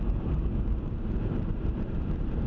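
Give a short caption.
Steady road and engine noise inside a car at Autobahn speed.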